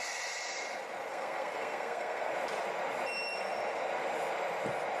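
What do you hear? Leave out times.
Scale RC hydraulic excavator working, its hydraulic pump and valves making a steady hiss and whirr.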